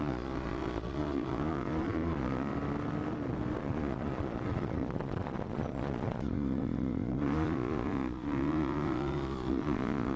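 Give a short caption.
Suzuki DR-Z400SM's single-cylinder four-stroke engine pulling through the gears, its revs rising and dropping back at each shift.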